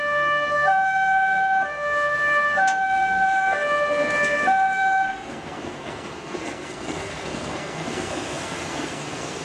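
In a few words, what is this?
level-crossing alarm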